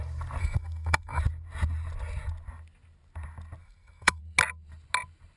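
Water churning and rushing right at the microphone as a yellowtail is gaffed alongside the boat. A few sharp knocks follow in the last couple of seconds as the gaff and fish are hauled up against the boat's rail.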